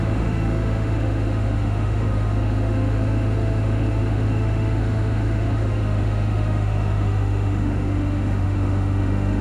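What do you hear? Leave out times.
BMW R1200GS flat-twin boxer engine running steadily while the motorcycle is ridden.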